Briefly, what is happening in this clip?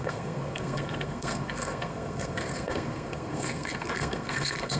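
Small plastic spoon stirring and scraping a powder-and-water mix in a little plastic bowl.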